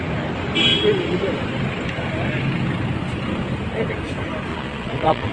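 Cars of a convoy driving past, a steady run of engine and road noise, with people's voices in the background and a short high-pitched toot about half a second in.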